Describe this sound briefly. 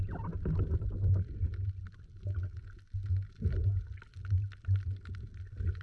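Water sloshing and gurgling around a camera held in the sea.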